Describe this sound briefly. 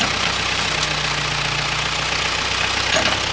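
Tractor-loader backhoe's diesel engine running steadily while the bucket digs out a muddy trench.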